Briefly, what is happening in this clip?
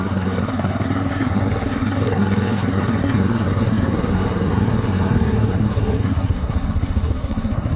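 ATV engine running at a steady speed while riding over sandy tracks, an even low drone with no change in pitch.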